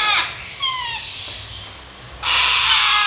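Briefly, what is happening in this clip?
Parrot chicks begging to be fed.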